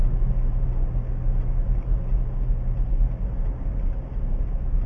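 Car driving at a steady speed on a paved road, heard from inside the cabin: a steady low hum of engine and tyre noise.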